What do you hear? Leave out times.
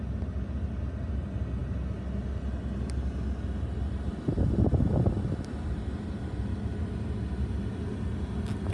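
Ford F-150 pickup idling, heard from inside the cab as a steady low hum and rumble.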